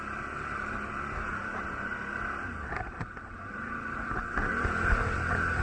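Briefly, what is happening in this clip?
Quad bike (ATV) engine running as it is ridden over a rough trail.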